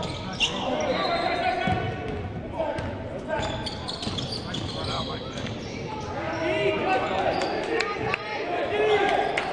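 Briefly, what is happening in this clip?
Basketball game in a gymnasium: a ball bouncing on the hardwood court among indistinct shouts from players and the bench, echoing in the large hall.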